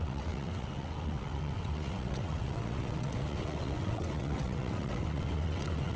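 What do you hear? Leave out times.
Steady rumbling street traffic noise, with passing motor vehicles blending into a continuous background.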